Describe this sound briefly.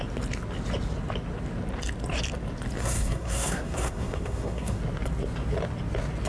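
Close-miked eating sounds: braised meat torn apart by hand and chewed, with many short wet clicks and smacks.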